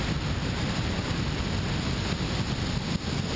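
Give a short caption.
Steady rush of airflow over a wing-mounted camera on a glider in flight, a deep, even rumble of wind buffeting the microphone.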